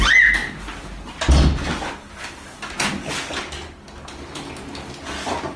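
A short, high squeak that rises in pitch and then holds briefly, followed about a second later by a single thump.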